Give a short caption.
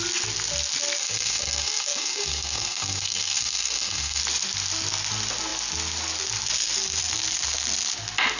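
Egg-coated tofu slices sizzling as they fry in oil in a pan, with a spatula moving them.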